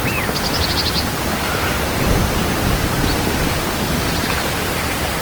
Soundscapes > Nature
Volga River
birds, field-recording, nature, river, Volga